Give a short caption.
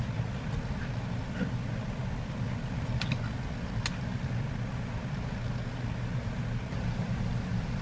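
A steady low hum, like a motor or engine running, with a handful of short, light clicks scattered through it.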